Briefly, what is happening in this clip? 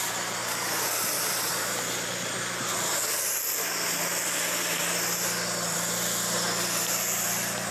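A machine running steadily with a low hum, under a constant rough hiss with rubbing noises.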